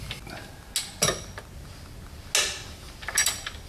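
Metal tool clinking against a bolt while the starter mounting bolt is loosened: a handful of separate sharp, ringing clinks, the loudest about two and a half seconds in.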